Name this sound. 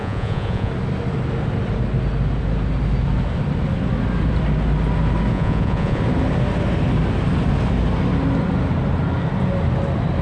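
background rumble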